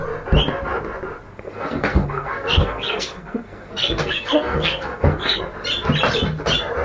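A Rottweiler panting in quick breathy puffs, with a few dull taps of a rubber balloon being batted by hand.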